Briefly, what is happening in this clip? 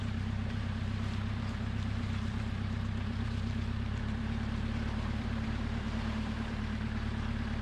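Four-wheel-drive vehicle's engine running at a steady, low pitch as it drives along wet beach sand, with hiss from the tyres and water.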